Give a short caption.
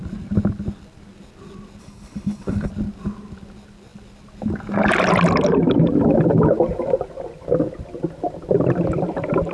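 Water sloshing and gurgling around a GoPro mounted on a submerged AR-15, with a faint steady hum.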